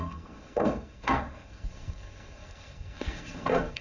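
A spirit level knocking against wooden benchwork framing as it is handled and lifted off: about four short, sharp knocks spread across a few seconds.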